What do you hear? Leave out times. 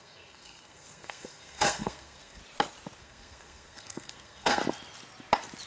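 A blade chopping a skinned rabbit carcass on a chopping block.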